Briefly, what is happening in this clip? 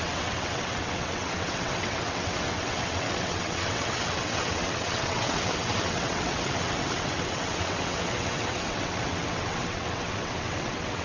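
Heavy surf breaking and washing up the beach.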